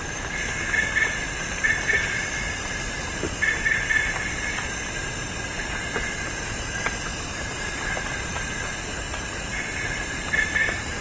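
Night forest insect chorus: a steady shrill hiss made of several held tones, with short buzzing calls standing out four times, and a few faint ticks scattered through it.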